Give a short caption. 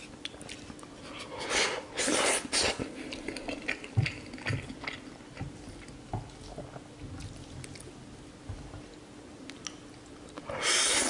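Instant noodles slurped into the mouth in four loud slurps.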